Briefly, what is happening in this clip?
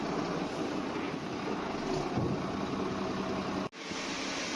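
Heavy diesel truck engine running steadily at a standstill.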